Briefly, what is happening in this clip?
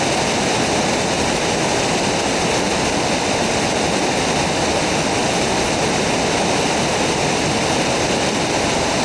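River water pouring over low rock ledges in small waterfalls, a steady, even rushing that does not change.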